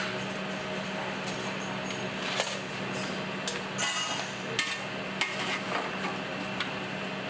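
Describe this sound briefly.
Busy restaurant kitchen work: frequent sharp knocks, taps and clatter of utensils and pans on hard surfaces over a steady low hum.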